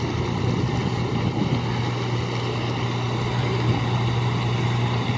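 An engine running at a constant speed: an even, low drone with a haze of noise over it.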